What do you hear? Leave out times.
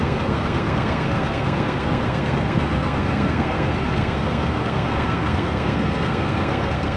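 Heavy engine idling steadily, an even low sound that does not change.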